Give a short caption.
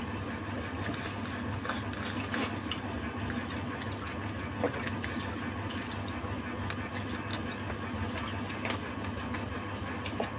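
Table noises of a meal: scattered small clicks and taps of hands on paper cups, food boxes and bowls.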